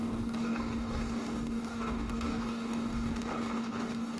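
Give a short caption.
Stick-welding arc crackling steadily as a bead is run on a steel fish plate, over a steady low hum.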